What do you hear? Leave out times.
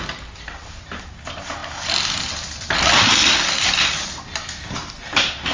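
Vintage Sears moped's two-stroke engine being pedal-started on its stand.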